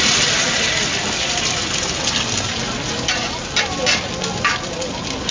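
A raw egg frying on a hot flat-top griddle. It sizzles loudest as it lands, about the start, then settles into a steadier fry with a few sharp crackles.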